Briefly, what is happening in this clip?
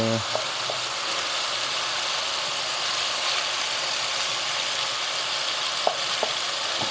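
Chicken and hard vegetables sizzling in a hot oiled wok as they are added and stirred: a steady frying hiss.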